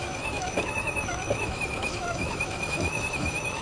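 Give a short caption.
Electric motor and geartrain of an Axial Jeep Wrangler radio-controlled crawler whining as it drives, the pitch rising and falling with the throttle.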